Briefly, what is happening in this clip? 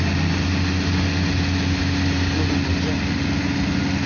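Car engines idling at a drag-race start line, with occasional revs rising and falling.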